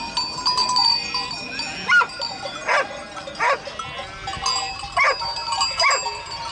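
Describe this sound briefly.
A large flock of sheep bleating, many separate calls overlapping at irregular intervals, with the flock's neck bells clinking and ringing underneath.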